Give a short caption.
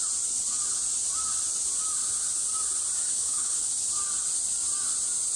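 Outdoor ambience of continuous animal calls.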